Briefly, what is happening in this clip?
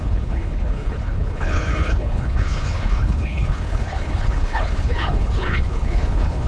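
Wind buffeting the microphone and water rushing past a racing yacht under sail, a steady low rumble throughout. A crew member's voice calls out over it.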